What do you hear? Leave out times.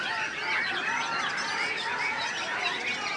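Many caged white-rumped shamas singing at once: a dense, unbroken mass of overlapping whistles, trills and chattering calls.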